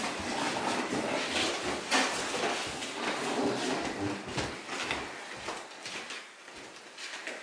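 Bare feet and bodies thudding, sliding and scuffing on a wooden plank floor in irregular knocks and rubs. The knocks thin out and grow quieter over the last two seconds as the movement stops.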